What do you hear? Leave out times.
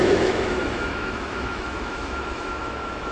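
A pair of EP1M electric locomotives running past on a train.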